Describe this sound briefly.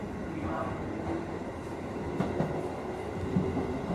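Kotoden electric train (formation 1104F) running, heard from inside the front of the car.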